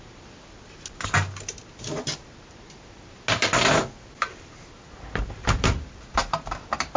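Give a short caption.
Sheet-metal and plastic parts of a disassembled LCD monitor being handled and set down on a wooden workbench.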